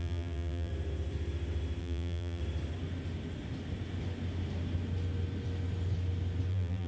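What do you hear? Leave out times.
Horn of a rail-mounted crane maintenance vehicle hauling rails, sounding two blasts.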